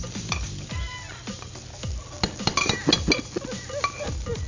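Shrimp sizzling in a hot frying pan while being stirred with metal tongs, with frequent clicks and scrapes of the tongs against the pan. The shrimp are close to done, since they need only about a minute and a half to two minutes.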